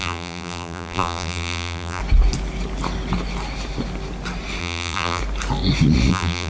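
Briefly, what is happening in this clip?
A man chewing and biting into french fries, with scattered small mouth clicks.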